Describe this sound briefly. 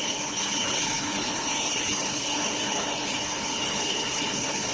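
An electric motor runs steadily with a constant hum.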